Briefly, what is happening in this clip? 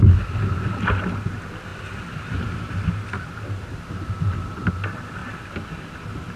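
Water slapping against a drifting jet ski's hull, with wind on the microphone and a few knocks and thumps.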